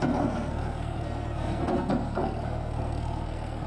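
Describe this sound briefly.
Four-cylinder diesel engine of a Mahindra 585 DI Power Plus tractor running at a steady speed, with a low, even hum that does not rise or fall.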